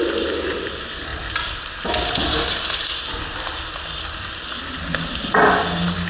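Chana dal frying in a metal pan with a faint steady sizzle. A few louder stirring noises sound over it, the loudest a sudden one about five and a half seconds in.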